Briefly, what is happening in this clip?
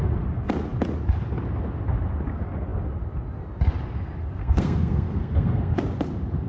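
Fireworks exploding in the sky: about seven sharp bangs at uneven intervals, several in close pairs, each with a short echo trailing after it, over a steady low rumble.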